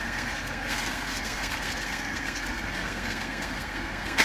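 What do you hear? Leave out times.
Steady drone of a river ferry's engine, with a few light clinks of a spoon and pot on the stove.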